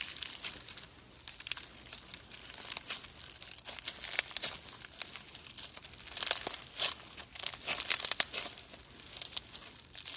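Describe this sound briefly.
Crunchy slime being squeezed, folded and stretched between the fingers, giving a dense crinkly crackling in irregular louder bursts.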